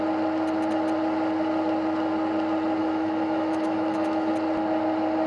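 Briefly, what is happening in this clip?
CNC lathe running: a steady pitched machine hum over an even hiss, with faint high clicks scattered through.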